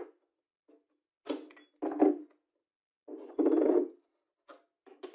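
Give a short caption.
About seven short metal clinks and knocks as a bench grinder's grinding wheel, flange washer and nut are worked off the spindle and a spanner and the parts are set down on a wooden bench.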